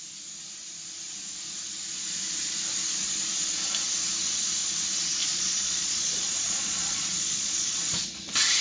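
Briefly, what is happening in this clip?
Plasma cutter cutting steel chassis side rails.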